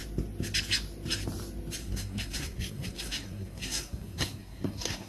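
Felt-tip marker scratching on paper in short, irregular strokes as letters are written by hand.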